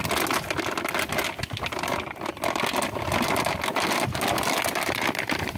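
Plastic packet and plastic sheet crinkling and crackling as flour is shaken out of the packet onto a heap of dry bait mix, then handled, with dense irregular crackles throughout.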